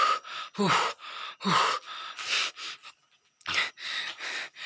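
A person's loud, breathy heaving cries and gasps in quick succession, several sliding down in pitch, with a brief pause about three seconds in.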